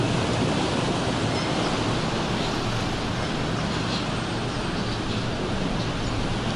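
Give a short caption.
Ocean waves breaking and washing on the shore in a steady rush.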